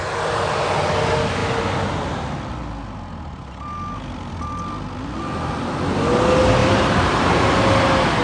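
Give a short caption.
Ford Ranger pickup stuck in deep snow.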